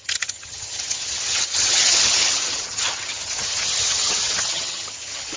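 Tucum palm leaves rustling and scraping in a long continuous hiss as they are pulled, swelling about one and a half seconds in and easing off near the end.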